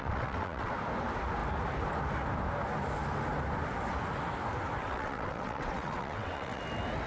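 Steady traffic noise from a busy multi-lane road: a continuous hiss and rumble of passing cars.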